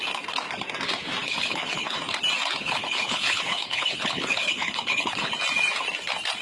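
Hooves of many walking horses on an asphalt road, a dense, irregular clatter of overlapping clip-clops.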